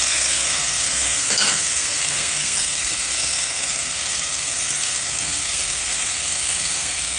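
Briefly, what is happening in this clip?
Gravy sizzling on a hot metal sizzling plate.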